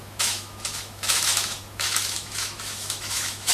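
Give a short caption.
Baking parchment paper crinkling and rustling in irregular runs of crackles as it is handled and folded around a pot, over a low steady hum.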